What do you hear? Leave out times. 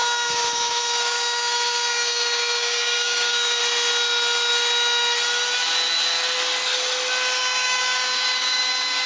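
Electric plunge router spinning up.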